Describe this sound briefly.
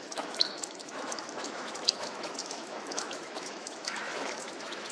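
Meltwater dripping and trickling off icicles: many small, quick drips over a steady faint trickle.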